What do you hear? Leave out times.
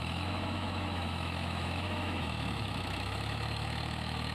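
Tractor diesel engine running steadily under load while driving a rotary tiller, its pitch dipping and recovering a couple of times.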